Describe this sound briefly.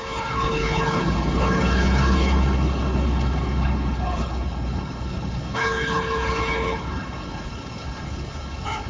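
Car horns honking in long, held blasts over steady street traffic noise, at least two horns of different pitch: drivers held up behind a stopped car in the lane.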